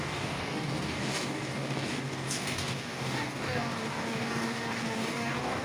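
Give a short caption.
Engine-driven concrete mixer running steadily, with a handful of short clatters of aggregate and metal pans being loaded.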